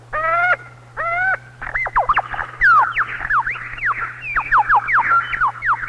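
Lyrebird singing: two short ringing notes, then a rapid run of loud whistled notes, each sweeping down in pitch.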